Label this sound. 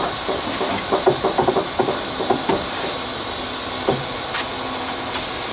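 footsteps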